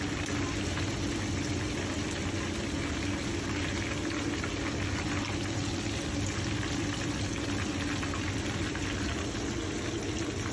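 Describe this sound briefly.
Hot oil bubbling and crackling in a wok as duck pieces deep-fry, with scattered sharp pops over a steady low hum.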